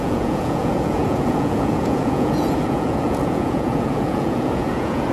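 Steady low rushing noise of wind on the microphone at the seashore, with no distinct events.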